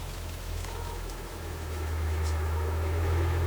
Soundscapes > Nature
Winter 21Dec2025 DeadLeaves
The rustle of dead leaves (Japanese knotweed) recorded on the 21st december 2025 1pm, with a mild wind. A neighbour dog, some car and planes, winter birds. 2 x EM272 Micbooster microphones & Tascam FR-AV2
bourgogne, cold, dead-leaves, field-recording, rustle, weather, wind, winter